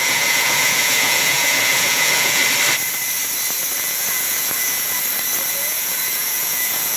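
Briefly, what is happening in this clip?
Large sawmill band saw running with a steady high whine, its blade cutting lengthwise through a wooden plank.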